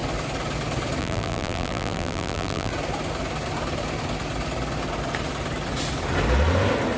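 Diesel engine of a Hino tanker truck running steadily as it works through a deep muddy pothole. About six seconds in there is a short hiss, and the engine revs up for about a second, getting louder, then settles.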